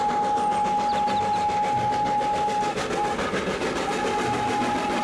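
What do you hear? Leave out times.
Steam locomotive running with a coach train.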